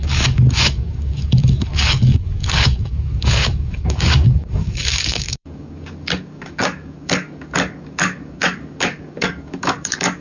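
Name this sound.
slime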